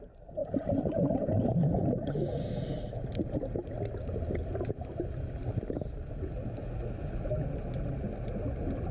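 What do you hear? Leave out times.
Underwater sound of scuba diving heard through a camera's waterproof housing. A steady low rumble of water and regulator exhaust bubbles runs throughout.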